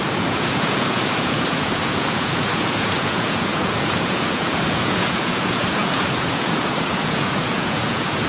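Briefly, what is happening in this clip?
Steady rushing of river water pouring through the open sluice gates of a barrage and churning downstream, an even noise with no breaks.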